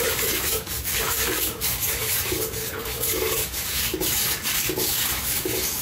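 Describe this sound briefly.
A two-band badger shaving brush working shaving-soap lather onto a stubbled face.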